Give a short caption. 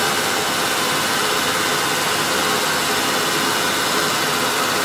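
Honda Accord V6 engine idling steadily, with a constant rushing noise over it.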